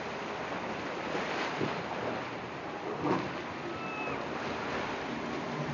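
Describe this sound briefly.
Ocean surf breaking in rough water, with wind buffeting the microphone and several louder wave crashes.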